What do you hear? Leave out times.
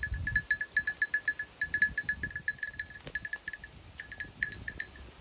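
Livestock bells clinking quickly and irregularly at one bright pitch, over a low rumble.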